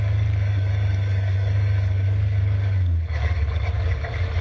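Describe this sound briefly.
Yamaha Grizzly 600 ATV's single-cylinder four-stroke engine running steadily under way.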